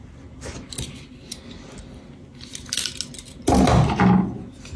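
Folding pocket knives being handled and set down: scattered small metallic clicks and rustles, with one louder knock just before three and a half seconds in.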